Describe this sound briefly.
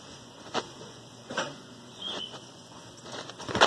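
Kittens scampering and play-fighting on a hard porch floor: scattered taps and knocks from paws and from the handheld phone, about five in all.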